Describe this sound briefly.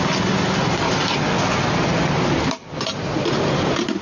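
Roadside street ambience.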